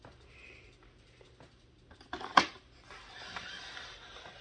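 Handling of markers and a paper colouring book: a few faint ticks, one sharp click about two and a half seconds in, then soft paper rustling and sliding as the book is moved on the table.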